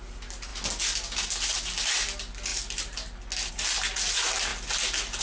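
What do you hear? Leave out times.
Panini Prizm football cards and packs being handled: a series of short, dry swishes and rustles as cards are slid and flipped and pack wrappers are opened.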